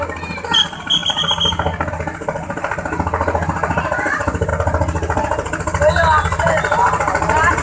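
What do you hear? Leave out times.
Small two-bladed light helicopter approaching and descending to land, its pulsing rotor beat growing steadily louder.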